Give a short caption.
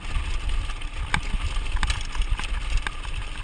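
Wind buffeting the camera microphone over the tyre rumble and chatter of a mountain bike rolling down a dusty dirt singletrack, with occasional sharp clicks and rattles from the bike.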